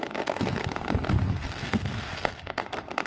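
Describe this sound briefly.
Aerial fireworks bursting in a dense barrage.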